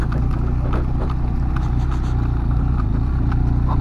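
Small motorcycle engine running steadily while riding up a rough gravel track, with scattered short clicks and rattles from the stony surface and the bike.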